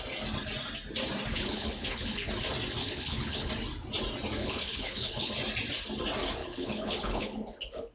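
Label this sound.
water tap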